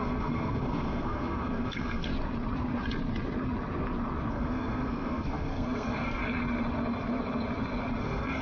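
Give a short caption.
Lectric electric bike riding along a paved trail at about 15 mph.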